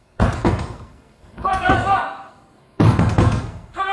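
Fists pounding hard on a door in two bursts of quick blows, the first just under half a second in and the second near the end, with a muffled shout from the other side between them.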